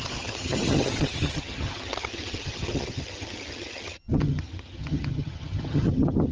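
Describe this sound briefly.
Wind buffeting the microphone in uneven gusts, with low rumbling that swells and fades.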